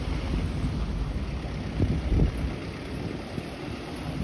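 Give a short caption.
Wind buffeting the microphone in irregular gusts, over traffic on a snowy road.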